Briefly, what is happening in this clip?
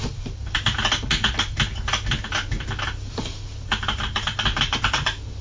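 Typing on a modded Filco Majestouch mechanical keyboard with Krytox 205g0-lubed NovelKeys Cream linear switches on a polished brass plate. Dense runs of keystroke clacks come in bursts, with brief pauses between them.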